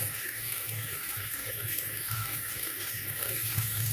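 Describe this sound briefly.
Sliced okra and onions frying in hot mustard oil in a non-stick kadhai: a steady sizzle.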